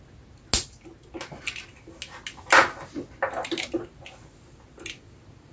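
Hands handling wires and small plastic electrical parts on a desk: a sharp click about half a second in, a louder knock about two and a half seconds in, then a run of small clicks and rustles.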